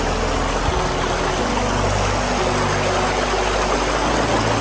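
Small rocky woodland river running over stones: a steady rush of water.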